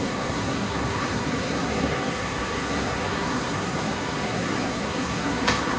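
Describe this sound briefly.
Horizontal automatic hydraulic baler running: a steady machine hum.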